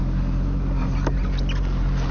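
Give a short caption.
Sea-Doo jet ski engine running under way, with water rushing past the hull.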